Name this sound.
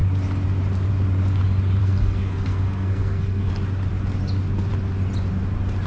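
motor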